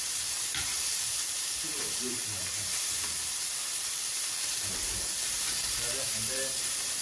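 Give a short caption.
Strips of pork jowl (hangjeongsal) sizzling and frying in a cast-iron skillet, with a few clicks of metal tongs as the pieces are turned.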